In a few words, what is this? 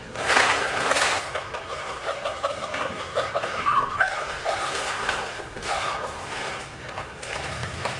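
laptop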